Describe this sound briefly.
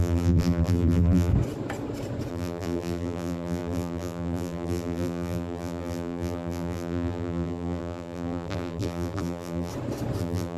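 Small brass wire brush scrubbing the plastic housing half of a Makita DDF446 cordless drill clean, in quick back-and-forth scratchy strokes.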